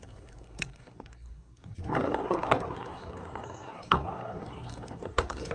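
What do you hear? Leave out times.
Glass bottles and a glass jar hitting, rolling on and shattering against stone steps: many sharp clinks and hard knocks.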